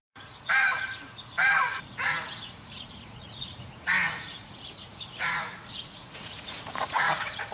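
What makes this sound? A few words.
poultry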